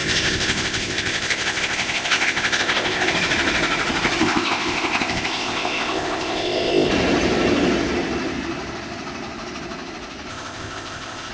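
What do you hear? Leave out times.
NSW C38-class streamlined steam locomotive hauling passenger carriages, approaching and passing at speed.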